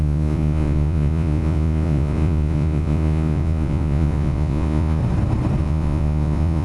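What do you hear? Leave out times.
Steady drone of a Boeing 747's engines and rushing air heard inside the passenger cabin during the descent.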